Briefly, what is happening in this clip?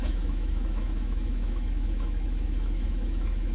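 Vehicle engine idling, heard from inside the cab as a steady low rumble.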